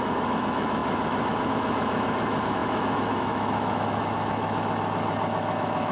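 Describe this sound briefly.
Himsen Hyundai four-stroke marine diesel engine driving a ship's generator, running steadily with an even mechanical drone.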